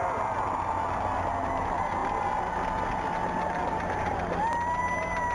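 Large crowd cheering, many voices shouting and whooping at once, with one held whoop near the end.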